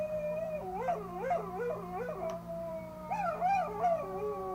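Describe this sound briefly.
Small Shih Tzu–type dog howling and whining, its voice wavering up and down in pitch in a run of short yowls.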